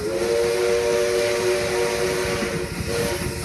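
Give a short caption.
Steam locomotive's chime whistle sounding a chord.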